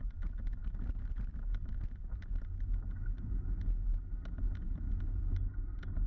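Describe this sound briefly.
Homebuilt cargo bike rolling along a path, heard through a camera mounted on its frame: a loud, steady low rumble of tyre and road vibration with many small clicks and rattles.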